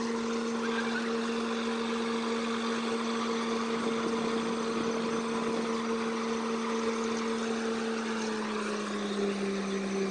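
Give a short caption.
Truck-mounted borewell drilling rig running loud.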